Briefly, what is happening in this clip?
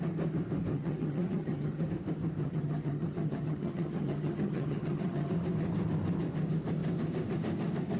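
DR class 86 steam tank locomotive 86 1333 working hard at the head of a passenger train, a fast, steady beat of exhaust chuffs over a steady low drone, growing closer as it approaches.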